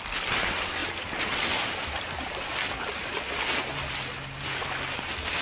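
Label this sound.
water lapping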